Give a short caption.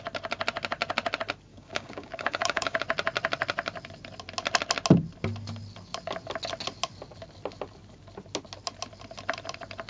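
Handheld electrostatic static-grass applicator buzzing with a fast, even crackle as it is shaken over the scenery.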